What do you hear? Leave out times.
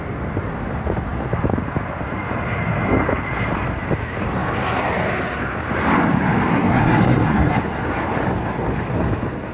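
Boeing 737 jet airliner passing close overhead on final approach.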